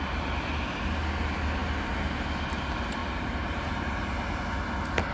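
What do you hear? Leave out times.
Diesel engine of a V100-type diesel locomotive with a freight train, running with a steady low hum that grows louder as it approaches.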